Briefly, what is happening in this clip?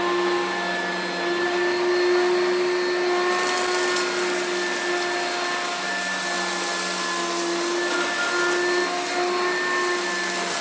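Upright vacuum cleaner switched on.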